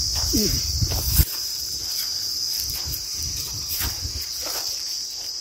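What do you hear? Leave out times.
Steady high-pitched chirring of insects such as crickets, with faint footsteps on dry soil.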